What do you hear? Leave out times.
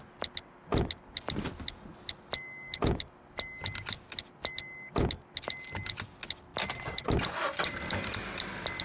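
Sharp tap clicks of a phone's on-screen keyboard.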